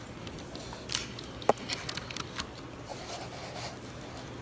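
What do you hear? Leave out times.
Scattered sharp clicks and knocks.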